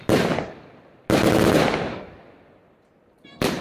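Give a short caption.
Lesli 'Wild Lion' firework battery firing.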